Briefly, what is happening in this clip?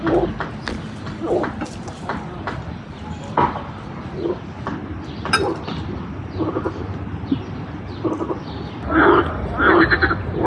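Frogs croaking.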